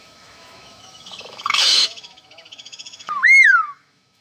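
Common hill myna calling: a loud harsh screech about one and a half seconds in, a fast chattering run, then a loud whistle that rises and falls.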